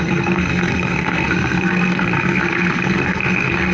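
Shimano Curado BFS XG baitcasting reel cranked steadily, its gears giving a continuous whir as braided line winds onto the spool.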